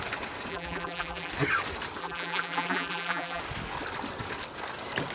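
Dogs wading in a shallow plastic wading pool, the water splashing and sloshing faintly and irregularly, with a short faint animal call about two seconds in.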